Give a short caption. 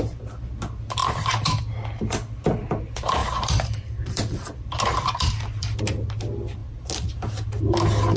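Green heat-resistant tape being pulled off, torn into short strips and pressed down over sublimation paper on a puzzle blank: a string of irregular sharp clicks and crackles with light paper handling.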